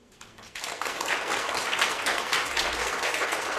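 Audience applause breaking out about half a second in, many people clapping together.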